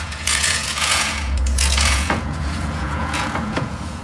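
Buttons being swept by hand off a whiteboard, sliding and clicking against one another, with a few separate sharp clicks in the second half.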